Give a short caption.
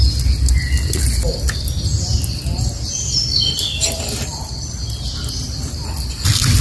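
Soft handling clicks and rustles as a banana-trunk sheath parcel is wired shut and laid on the coals, over a steady high chirping in the background.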